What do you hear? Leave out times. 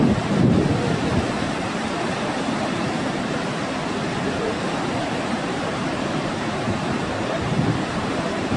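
Steady rush of water from Gullfoss waterfall, with low gusts of wind buffeting the microphone.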